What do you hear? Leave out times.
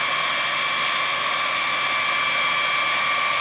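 B-52H Stratofortress jet engines (Pratt & Whitney TF33 turbofans) running steadily on the ground: a high, even whine over a loud rushing hiss, with no change in pitch.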